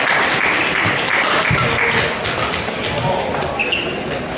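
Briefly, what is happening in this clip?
A badminton rally: rackets striking the shuttlecock in sharp clicks, and court shoes squeaking on the court.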